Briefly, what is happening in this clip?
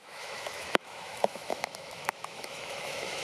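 Heavy rain, a steady hiss with many large drops striking close to the microphone as sharp, irregular ticks.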